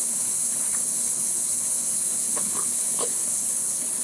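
Mostly quiet steady hiss, with a few faint short sounds from a person gulping soda from a plastic bottle and lowering it.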